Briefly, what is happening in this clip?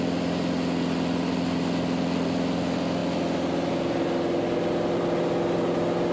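Mooney M20J's four-cylinder Lycoming IO-360 engine and propeller in cruise, heard loud and steady inside the cabin.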